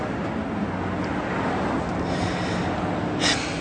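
Steady outdoor street background noise, with a short, sharp hiss about three and a half seconds in.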